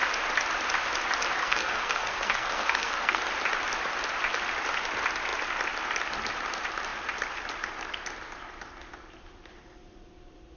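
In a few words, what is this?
applause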